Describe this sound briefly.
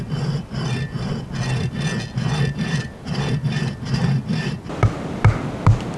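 Hand-tool work on wood: a few sharp knocks.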